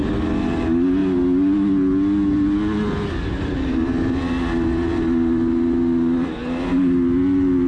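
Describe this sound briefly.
Husqvarna motocross bike's engine heard close up from on board, running hard at high revs. Several times the pitch drops briefly and climbs again as the throttle is shut and reopened.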